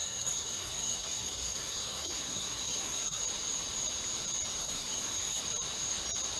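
Steady, high-pitched chirring of crickets, with a low steady rumble underneath. It starts after about half a second of silence.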